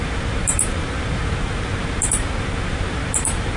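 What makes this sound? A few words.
computer mouse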